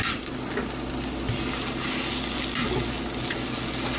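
French toast roll-ups sizzling steadily in butter in a nonstick frying pan, with a couple of sharp clicks of metal tongs against the pan as the pieces are turned, one about a quarter-second in and another near three seconds.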